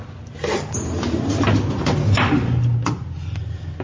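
A string of sharp clicks and knocks, the loudest about two and a half seconds in, with a brief high tone about a second in.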